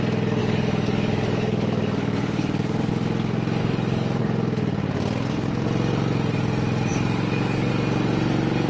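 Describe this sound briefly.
Craftsman GT5000 lawn tractor's engine running steadily as the tractor is driven.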